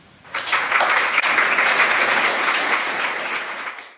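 Audience applauding after the end of a talk, starting about half a second in and cut off abruptly near the end.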